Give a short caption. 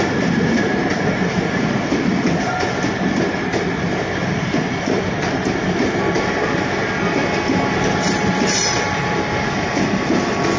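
Diesel-hauled Bangladesh Railway intercity passenger train passing close by on the next track.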